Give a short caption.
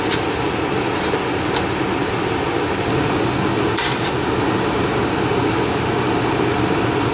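Steady fan-like whir.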